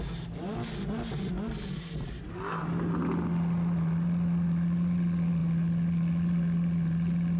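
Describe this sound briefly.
Supercar engine running under load.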